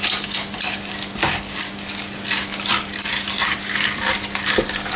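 Filleting knife cutting and scraping along a red cod fillet on a wooden cutting board: a quick, irregular run of short scraping strokes. A steady low hum runs underneath.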